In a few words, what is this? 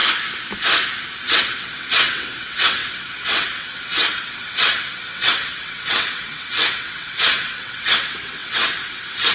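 model locomotive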